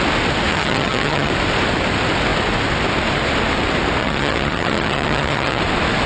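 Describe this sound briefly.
Steady, loud rush of wind over the microphone of a camera mounted on a hang glider's wing in flight.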